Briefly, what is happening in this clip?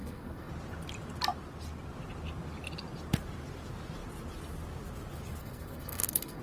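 A few sparse, light clicks and taps as ingredients and a spoon meet a ceramic mixing bowl, over a faint steady hiss.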